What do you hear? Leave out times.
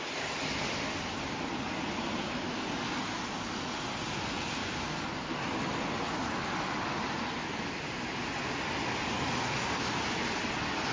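Road traffic on a rain-wet street.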